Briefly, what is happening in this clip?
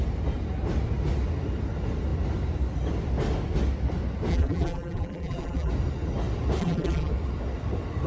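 Amtrak passenger train's stainless-steel cars passing close at speed: a steady rumble of wheels on rail, with sharp clicks as the wheels cross rail joints.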